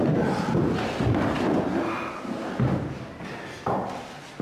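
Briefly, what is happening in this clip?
Indistinct voices in a large hall, with scattered thumps and knocks throughout.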